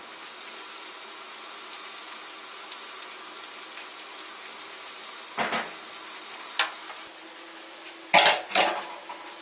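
Rice boiling in a pot, stirred with a slotted wooden spoon, with a few sharp clatters of utensil and cookware; the two loudest come close together about two-thirds of the way through. Near the end a rush of water as the parboiled rice is poured from the pot into a metal colander in the sink to drain.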